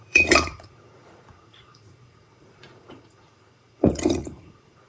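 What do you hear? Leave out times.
Jellied turkey stock being spooned into jars: several separate wet plops and knocks.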